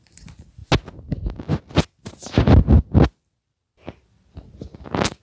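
Handling noise from a phone's microphone being rubbed and brushed by fingers and fabric: irregular scratching and muffled rumbling, heaviest about two and a half seconds in, with a last brush near the end.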